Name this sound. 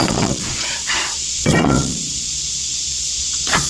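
hammer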